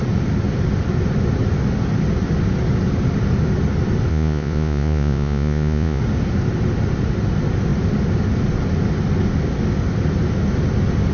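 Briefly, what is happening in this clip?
Boeing 787-10 cabin noise heard from a window seat on approach: a steady, even rumble of the jet engines and airflow, without change.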